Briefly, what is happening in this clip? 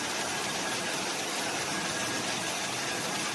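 Touchless car wash dryer's electric centrifugal blowers running, a steady rush of air over the car with a faint high steady whine in it, during the wash's air-drying stage.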